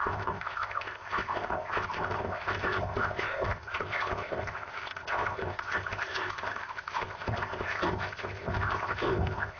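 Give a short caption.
Water rushing and splashing against the hull of a small sailing dinghy under way, a continuous wash full of small splashes, with a steady low rumble underneath.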